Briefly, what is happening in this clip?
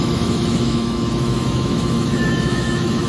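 Hydraulic scrap-metal baler running: its motor and hydraulic pump give a steady hum with several held tones while the machine works its lid over the chamber of steel scrap.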